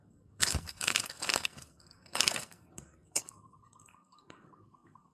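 Handling noise from a hand rubbing against the phone's microphone: two loud scuffling, crackling bursts, then a single sharp click. A faint steady high tone follows.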